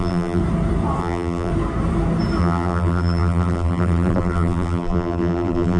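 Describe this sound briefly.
Brisbane electric suburban train running: a steady rumble of wheels on the rails with a low, steady hum.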